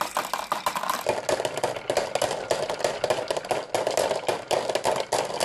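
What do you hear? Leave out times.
Glass marbles rolling and clacking along wooden wave-shaped tracks and against one another.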